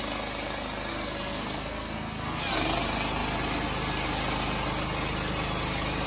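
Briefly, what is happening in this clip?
Portable band sawmill running: its 15 hp Ducar engine runs steadily while the band blade saws through a board.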